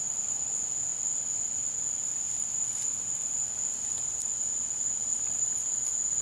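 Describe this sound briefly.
A cricket's steady, high-pitched trill, unbroken, with a few faint clicks over it.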